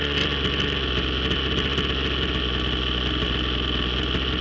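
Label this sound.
model engine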